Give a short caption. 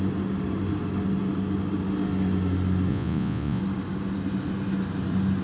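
Kubota DC60 combine harvester running steadily as it harvests rice, its diesel engine a continuous low drone that swells briefly a couple of times.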